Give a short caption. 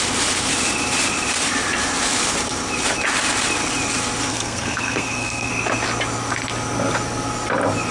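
Insects chirping steadily outdoors over a low hum.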